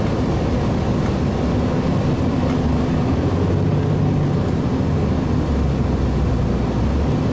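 Inside a 2007 Gillig Phantom transit bus at speed: its Cummins ISL diesel engine runs steadily under road and wind noise. The low rumble grows louder about halfway through.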